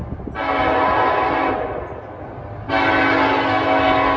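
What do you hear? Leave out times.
Nathan K5LLA five-chime locomotive air horn blowing a series of blasts.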